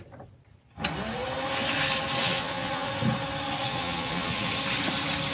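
A wood lathe starts up about a second in, its motor rising briefly in pitch and then running steadily. A paper towel rubs against the spinning olive ash bowl, buffing in a linseed-oil and beeswax finish, with a steady hiss above the motor.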